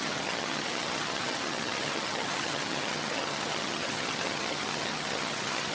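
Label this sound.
water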